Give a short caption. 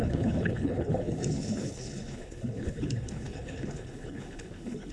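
Underwater ambience heard through a submerged camera.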